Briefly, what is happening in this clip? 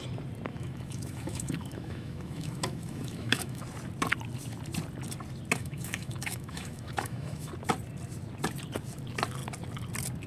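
Dough being kneaded by hand in a large aluminium pot, soft squishing and pressing with scattered small clicks, alongside a child biting and chewing an apple.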